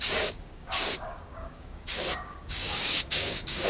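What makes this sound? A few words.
spray gun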